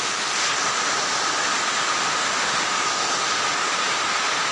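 Steady loud rushing noise with a thin, steady high whine through it.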